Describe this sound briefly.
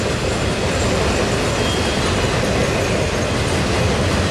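Norfolk Southern intermodal freight train's cars rolling steadily past, the continuous noise of steel wheels on rail.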